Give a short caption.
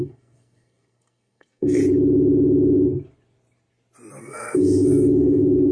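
Telephone ringback tone heard over speakerphone while a call waits to be answered.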